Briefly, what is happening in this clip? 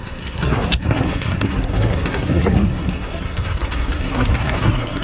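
Wind rushing over the microphone and a mountain bike's tyres and frame rattling over the trail on a fast downhill run.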